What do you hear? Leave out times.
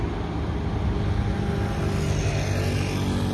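A city transit bus passing close by.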